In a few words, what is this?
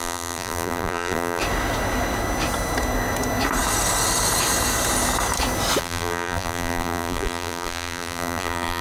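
vape coil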